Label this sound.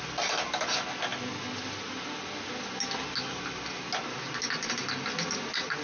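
cooking pan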